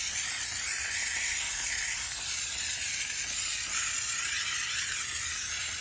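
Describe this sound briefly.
Loud, steady hiss of a pressurized jet from a detailing tool.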